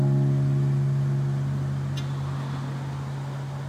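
Hollow-body archtop guitar's last chord ringing out, held and slowly fading with no new notes played.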